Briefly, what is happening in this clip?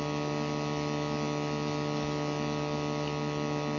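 Steady electrical mains hum.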